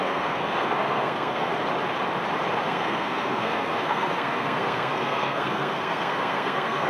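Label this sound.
stones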